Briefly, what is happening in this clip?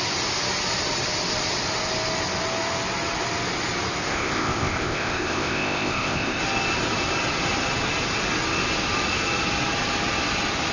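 Honeywell 131-9A auxiliary power unit, a small gas turbine, running earth-shatteringly loud in its test cell.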